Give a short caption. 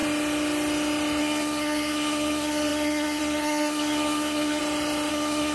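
Hydraulic power unit of a vertical cloth baler running with a steady hum and whine.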